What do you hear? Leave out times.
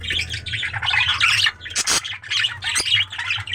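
Several budgerigars chattering and chirping without a break, with some wing flapping and a few low thuds.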